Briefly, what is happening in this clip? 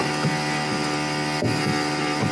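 Steady machine hum made of many even tones.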